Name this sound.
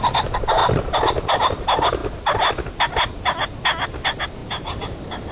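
bird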